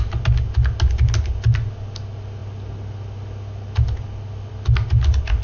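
Typing on a computer keyboard: a quick run of keystrokes for about two and a half seconds, a pause with a single keystroke, then another run of keystrokes near the end.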